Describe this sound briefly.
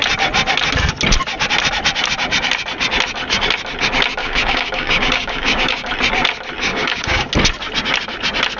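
A 4 hp York hit-and-miss gas engine running, its mechanism clattering rapidly and steadily.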